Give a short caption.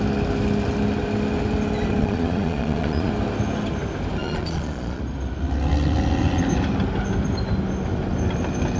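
Caterpillar D6R XL bulldozer working, its diesel engine running steadily with a steady whine.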